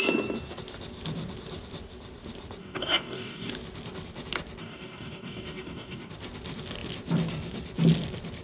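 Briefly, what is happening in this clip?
Pencil strokes scratching on sketchbook paper in short, irregular bursts as a drawing is coloured in. A few sharp clinks that ring briefly, like a hard object knocking on the desk, are the loudest sounds.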